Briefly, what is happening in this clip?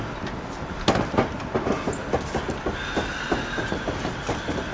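Chesapeake & Ohio No. 1309, a 2-6-6-2 articulated steam locomotive, rolling slowly while not under steam, with a low rumble and irregular clanks and knocks from its wheels and running gear.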